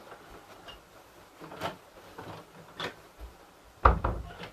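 A few soft clicks and knocks, then a loud thump about four seconds in as an interior panelled door is shut.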